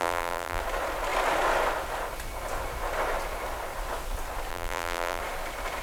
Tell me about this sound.
Soundscapes > Indoors
Rain falling on a skylight
Short recording of rain falling down on my skylight.